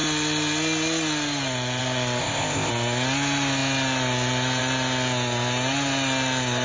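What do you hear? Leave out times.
Two-stroke chainsaw cutting slowly through a log under load, its engine note sagging and recovering as the bar bites, with a chain that looks a bit dull.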